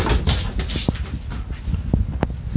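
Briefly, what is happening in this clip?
German Shepherd moving about on a wooden floor: irregular clicks and patters of its claws, over a low rumble of handling noise.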